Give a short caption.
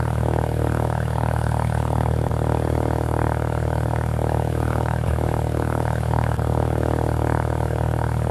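Single-engine light aircraft's piston engine running steadily, laid onto the film as an added sound track.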